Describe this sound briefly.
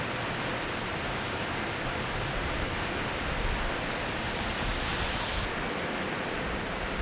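Heavy rain pouring steadily onto wet pavement and grass, with water splashing on a flooded road surface.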